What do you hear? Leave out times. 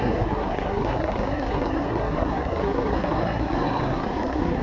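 Go-kart engine heard from onboard at racing speed, its pitch rising and falling again and again as the kart speeds up and slows through the corners, with a few brief dips in loudness.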